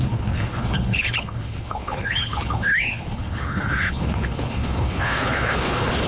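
Birds calling in the open: a few short chirps that glide upward, then two trilled calls near the end, over a steady low rumble of outdoor ambience.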